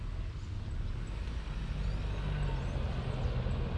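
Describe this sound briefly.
A motor vehicle passing.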